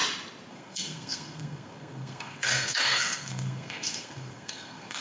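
Close-up eating sounds of snow crab legs: sharp wet smacks and sucking at the mouth as the meat is pulled from the shell. The smacks come a few times, the loudest near the start and around three seconds in.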